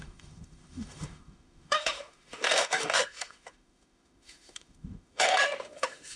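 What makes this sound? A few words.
scraping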